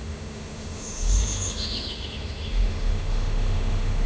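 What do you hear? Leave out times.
Small birds chirping and calling over a low rumble.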